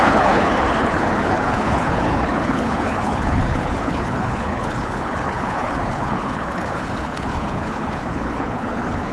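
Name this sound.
road traffic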